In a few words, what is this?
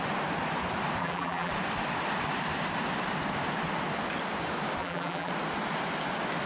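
ambient noise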